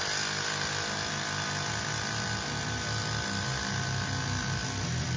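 Handheld electric jackhammer running steadily, its bit pounding at a fast rhythm into the clay bank to dig out a slot for a retaining-wall deadman.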